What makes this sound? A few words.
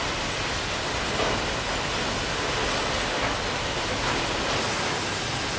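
falling granulate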